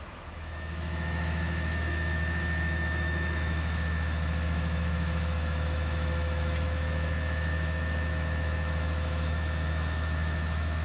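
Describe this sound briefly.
Fire trucks' diesel engines idling.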